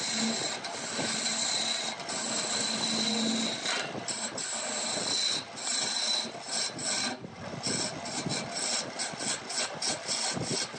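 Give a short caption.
Lathe gouge cutting into a spinning wood blank. It makes a steady, rasping scrape with a fast, regular chatter of the tool against the wood, and starts abruptly.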